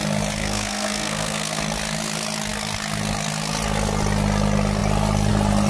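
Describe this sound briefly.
John Deere 5210 tractor's diesel engine running hard and steady under heavy load as it drags two harrows through the soil, a loud, even drone with a rough noisy edge.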